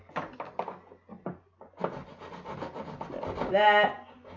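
Serrated knife blade scraping small etches into a square wooden dowel, roughening it so hot glue grips better: a few separate scrapes, then rapid scraping strokes from about two seconds in. A brief steady tone sounds about four seconds in and is the loudest moment.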